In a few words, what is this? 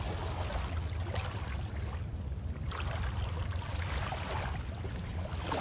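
waves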